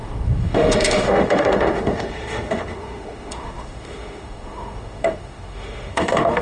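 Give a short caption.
Wooden board and metal combination square being handled and set in place for marking.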